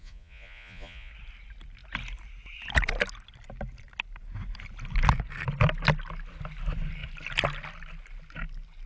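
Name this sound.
sea waves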